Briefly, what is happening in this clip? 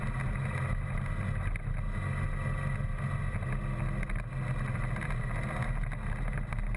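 A vehicle driving on a rough dirt and gravel track, heard through a camera mounted on it: steady engine and rolling road noise, with a deep, continuous rumble.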